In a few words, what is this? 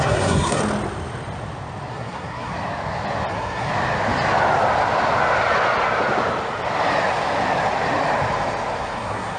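diesel locomotive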